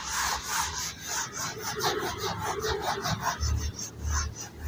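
Whiteboard duster rubbing across a whiteboard in quick back-and-forth strokes, several a second, faint.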